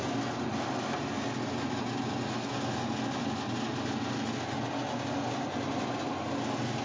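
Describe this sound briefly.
1960s Boice-Crane 14-inch bandsaw running steadily with its wheel cover open, the motor and wheels giving an even mechanical hum.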